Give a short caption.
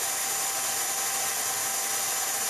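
Steady mechanical whir with a constant thin whine and hiss, unchanged across the picture's cuts: an 8mm film projector's motor and mechanism running while the silent home movie plays.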